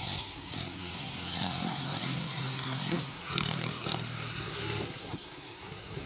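John Deere four-wheel-drive tractor's diesel engine revving under load as the stuck tractor tries to drive out of slippery ground. It climbs in pitch around a second in, dips briefly about three seconds in, revs again, then drops back near the end.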